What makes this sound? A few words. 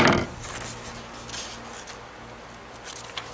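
angle grinder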